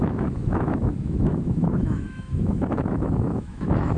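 Wind buffeting a phone's microphone, a steady heavy low rumble, with a woman's voice faint beneath it.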